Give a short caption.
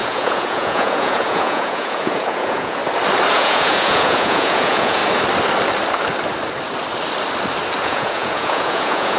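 Sea surf.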